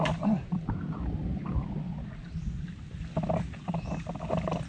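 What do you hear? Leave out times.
Thick mud being dug through by hand, squelching and sucking with a low, uneven rumble, broken by many small clicks and knocks.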